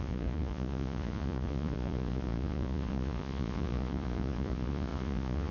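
Wind buffeting a bike-mounted camera's microphone during a fast bicycle descent: a steady, even low rumble of rushing air.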